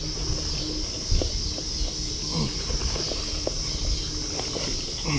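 Spinning reel being cranked to bring in a hooked bass, with scattered light clicks and knocks from handling the rod, over a steady high drone of insects.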